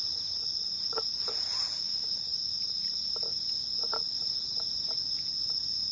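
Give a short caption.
Steady high-pitched trilling of crickets, with faint scattered clicks from cats eating.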